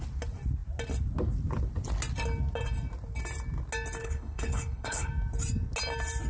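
Knife and fork on a plate while cutting and eating a steak dinner: scraping and tapping, then in the second half a run of ringing clinks repeated several times, over a low rumble.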